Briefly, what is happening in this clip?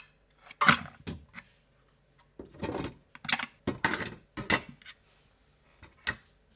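Irregular runs of short knocks and clinks as 3D-printed plastic trays are set down on a counter and on top of an espresso machine and metal barista tools are dropped into them.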